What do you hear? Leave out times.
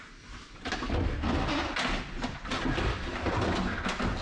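Hand work on a bus dashboard: scattered clicks, knocks and rattles from a screwdriver, loose screws and the instrument cluster panel being handled and worked loose, with a few louder knocks spread through.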